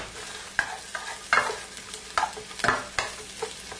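Chopped red onions hitting hot olive oil in a frying pan and sizzling, with a spatula scraping and knocking against the pan several times as they are stirred.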